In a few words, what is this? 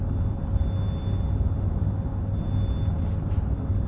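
marker pen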